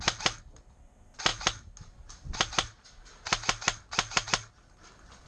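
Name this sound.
airsoft gun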